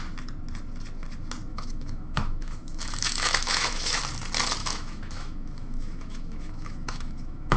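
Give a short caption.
Upper Deck hockey card pack wrappers being torn open and crinkled by hand, in several loud bursts of tearing and rustling, with small clicks of cards being handled between them.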